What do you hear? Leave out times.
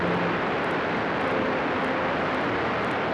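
Steady drone of a light aircraft in flight: an even rush of engine and air noise with faint steady tones that come and go.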